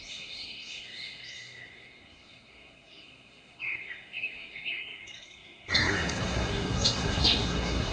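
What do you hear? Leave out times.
Small birds chirping in short high calls over steady outdoor background noise.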